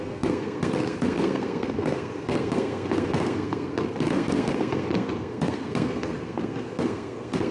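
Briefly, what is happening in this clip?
Fireworks going off in a dense, unbroken barrage.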